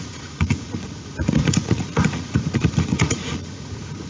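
Computer keyboard being typed on: a quick, uneven run of key clicks starting about half a second in and stopping shortly before the end.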